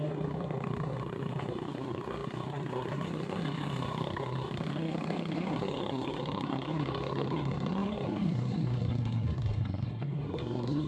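A motor vehicle engine running steadily close by, with a vehicle passing by about four seconds in.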